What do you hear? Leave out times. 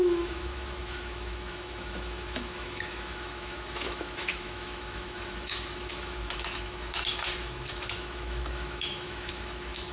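Mud crab claw shells being cracked and picked apart: scattered sharp cracks and clicks.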